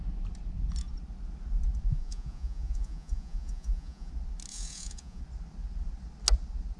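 Fishing reel's clicker giving sparse, irregular clicks as a fish slowly takes line, with a sharper click near the end. A low wind rumble and a brief hiss about halfway lie underneath.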